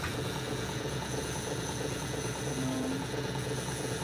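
A Boxford lathe running slowly, taking a very light finishing cut on a large forged-iron workpiece held in a steady: a steady mechanical hum with a short higher tone about three seconds in.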